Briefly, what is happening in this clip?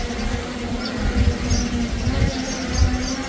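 DJI Mini 3 Pro drone hovering, its propellers giving a steady buzzing hum, with gusty wind rumbling on the microphone.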